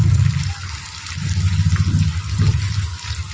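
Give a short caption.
Sliced onions sizzling steadily in hot oil in an aluminium kadai.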